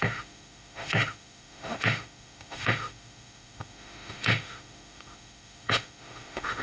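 Böker Outdoor Cuisine III santoku knife slicing a brown mushroom on an end-grain wooden cutting board: six sharp knocks of the blade meeting the board, about one a second, with a short pause midway.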